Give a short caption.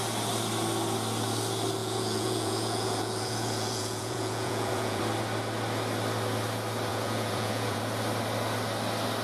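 Heavy diesel trucks running past.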